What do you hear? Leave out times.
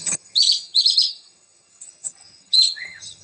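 Caged kolibri ninja sunbird chirping.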